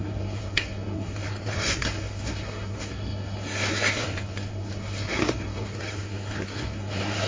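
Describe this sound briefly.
Cardboard box being opened and handled: flaps pulled back and cardboard sliding and scraping in several short bursts.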